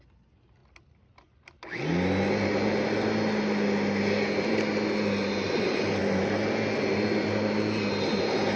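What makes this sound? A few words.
vacuum cleaner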